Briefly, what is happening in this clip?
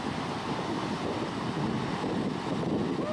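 Heavy ocean surf breaking and churning among rocks, a steady wash of water noise with wind buffeting the microphone.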